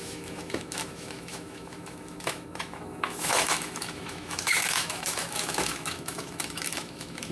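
Plastic air-column packaging bag crinkling and crackling as it is handled and turned over, with the loudest bursts about three and four and a half seconds in.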